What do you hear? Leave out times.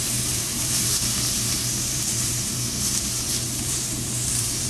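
Sliced abalone sizzling on a hot teppanyaki steel griddle.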